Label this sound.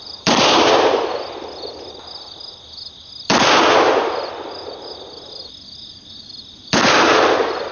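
revolver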